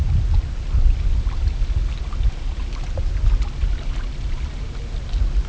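Uneven low rumble of wind buffeting the microphone, with faint scattered ticks of water lapping against the boat's hull.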